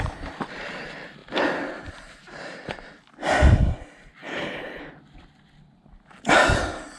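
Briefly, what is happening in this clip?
Mountain bike rolling over a rocky gravel trail: knobby tyres crunching on loose stones, with frequent knocks and thumps from the bike rattling over rocks. The rider breathes hard after a climb.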